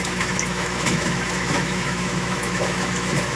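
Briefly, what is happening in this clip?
Saltwater aquarium's water pump running steadily with a constant hum, water bubbling and moving at the surface, and an occasional faint click.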